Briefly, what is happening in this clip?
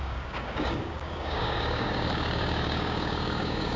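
Diesel engine of a 1984 Peterbilt 362 cabover semi pulling under load.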